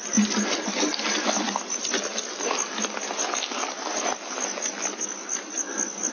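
Night insects chirping: a regular series of short high chirps, about three a second, over a steady high hiss. Close rustling and small knocks come and go over it.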